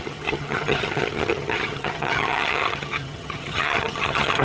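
Packaging of a lip pencil kit being handled and opened: a rustling scrape about two to three seconds in, then a few short clicks near the end.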